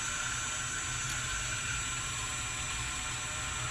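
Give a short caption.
Drill press running, its twist bit boring into a mild steel pommel blank: a steady motor whine with the grind of the cutting.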